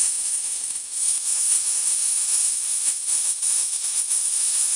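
Very hot soybean oil poured over the oven-dried skin of a pork knuckle, sizzling and crackling steadily as the skin blisters into crackling (pururuca).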